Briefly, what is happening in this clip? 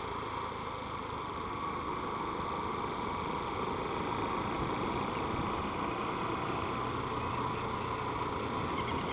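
Honda Bros 160's single-cylinder engine running steadily as the motorcycle rides along at low speed, heard through a helmet-mounted camera.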